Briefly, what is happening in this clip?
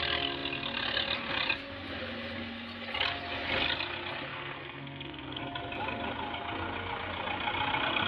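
Diesel tractor engine running under load, swelling and easing as its front dozer blade shoves down mud-brick walls, with a few knocks from falling earth and rubble.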